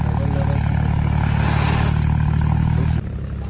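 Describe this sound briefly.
Tractor diesel engine running steadily, a low even chug.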